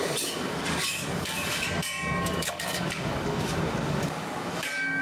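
Metal spatula scraping and knocking on a flat iron griddle (tawa). There are repeated clicks and two sharp ringing clanks, about two seconds in and near the end.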